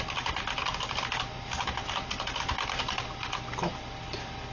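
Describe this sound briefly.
Typing on a computer keyboard.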